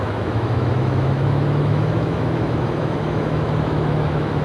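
Steady low mechanical hum of a distant engine over a faint even hiss, holding one pitch throughout.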